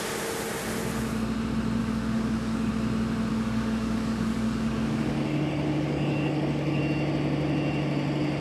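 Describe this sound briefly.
Claas Lexion 560 combine harvester's engine running steadily, opening with a rush of grain pouring into a trailer.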